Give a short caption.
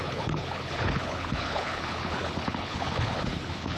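Fishing rod and reel being handled while a carp is played: irregular soft knocks and bumps, several of them, over a steady hiss.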